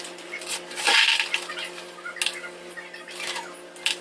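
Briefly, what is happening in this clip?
Dry spaghetti sticks and their plastic packet being handled and slid into a tall plastic storage container: a string of separate clicks, rattles and crinkles.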